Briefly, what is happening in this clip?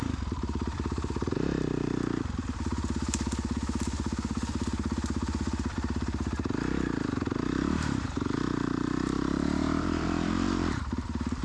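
Dirt bike engine revved hard again and again under load.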